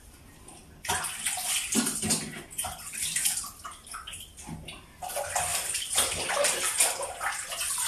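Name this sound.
splashing water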